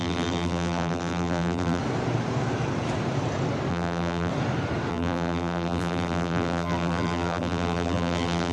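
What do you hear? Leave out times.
Steady outdoor city noise, mostly a continuous rumble of road traffic.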